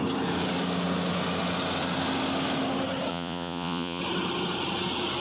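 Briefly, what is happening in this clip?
Hyundai 210 excavator's diesel engine running steadily, heard close up in the engine bay.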